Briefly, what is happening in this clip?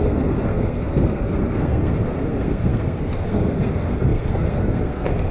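Wind buffeting the microphone while cycling.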